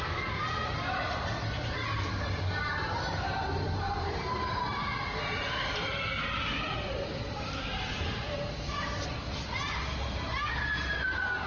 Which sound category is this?
Soundscapes > Urban